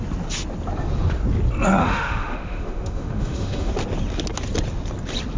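Wind rumbling on the microphone aboard a small boat, with scattered clicks and knocks as a cloth bag is handled on the deck. A brief louder sound rises about two seconds in.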